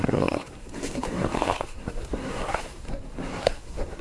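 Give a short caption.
Freezer frost being scooped with a metal spoon and bitten and chewed close to the microphone: a dense run of crisp, crackling crunches with spoon scrapes through the frost.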